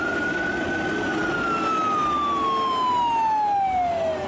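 Fire truck siren wailing: the pitch rises a little, then falls slowly and steadily over about three and a half seconds.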